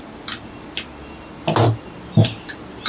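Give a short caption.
Scattered light clicks and knocks of a brayer and small clay tools handled against a work board while a clay coil is rolled out into a mug handle.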